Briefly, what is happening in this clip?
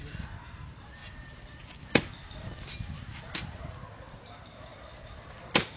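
Long-handled hoe chopping into grassy soil.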